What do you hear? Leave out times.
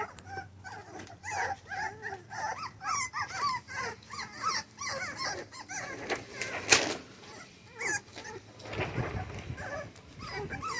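A litter of four-week-old American bully puppies whining and yipping, many small voices overlapping.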